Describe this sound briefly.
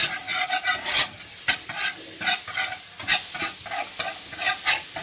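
Butter and flour sizzling in a nonstick frying pan as a roux.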